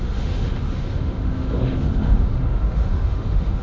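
Car cabin road noise: a steady low rumble of tyres and engine, heard from inside the car as it drives slowly over a rough, muddy dirt road.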